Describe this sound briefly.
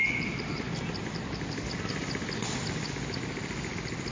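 Outdoor ambience: a steady low rumble.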